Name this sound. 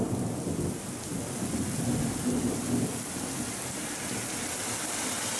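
thunderstorm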